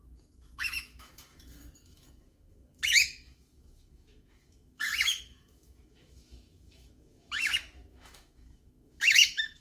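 Cockatiel giving five short, high calls, roughly two seconds apart.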